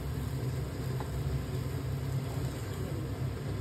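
A steady low hum, like a running motor or fan, with faint scraping of a slotted spatula stirring potato filling in a pan.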